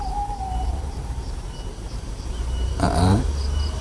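Night insects chirping in repeated short, high pulses, with a faint held tone sliding slightly downward in the first second. A brief murmur of a voice comes about three seconds in.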